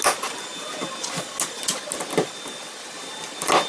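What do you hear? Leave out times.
Plastic Lego bricks and plates clicking as they are pressed together and set down on a tabletop, in irregular sharp clicks.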